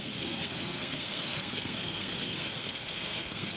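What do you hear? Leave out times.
Jet airliner engines running at idle on the apron: a steady, even jet noise with no change in pitch.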